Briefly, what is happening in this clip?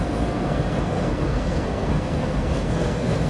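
Freight train of boxcars rolling across a steel girder railroad bridge: a loud, steady rumble and clatter of wheels on the rails.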